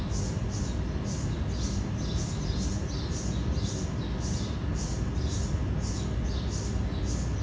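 Honey bee swarm cluster humming steadily. A short high chirp repeats about three times a second over the hum.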